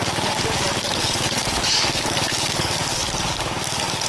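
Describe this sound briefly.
Water flowing steadily.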